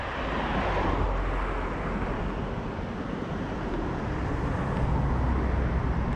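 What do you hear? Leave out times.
Road traffic: cars passing on the road.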